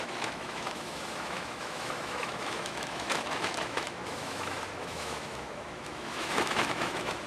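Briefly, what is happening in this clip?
Sugar-coated fried dough twists being pushed down a stainless-steel chute into a plastic bag: several spells of crisp pieces clattering and crackling against metal and plastic.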